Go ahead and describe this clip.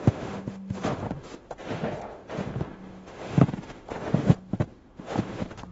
Sound effects > Human sounds and actions
footsteps snow 1
footsteps on snow recorded with zoom h6